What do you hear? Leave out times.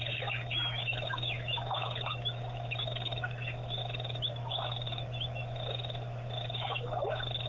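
A chorus of birds chirping and calling, many short overlapping calls throughout, over a steady low hum.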